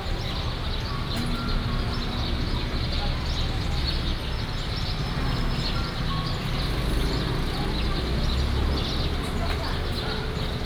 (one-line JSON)
{"title": "Guangwen Rd., Ershui Township 彰化縣 - Square outside the station", "date": "2018-02-15 09:08:00", "description": "Square outside the station, lunar New Year, Traffic sound, Bird sounds\nBinaural recordings, Sony PCM D100+ Soundman OKM II", "latitude": "23.81", "longitude": "120.62", "altitude": "86", "timezone": "Asia/Taipei"}